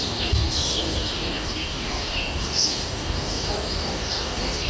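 Small birds chirping, many quick high calls over a faint steady outdoor hiss, with two brief low thumps, about half a second in and near the end.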